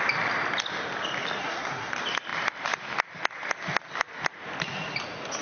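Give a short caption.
Steady hall din from many table tennis tables, with scattered ticks of ping-pong balls.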